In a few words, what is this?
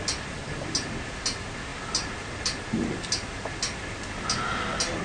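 ticking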